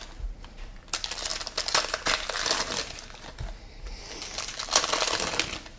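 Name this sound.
foil wrapper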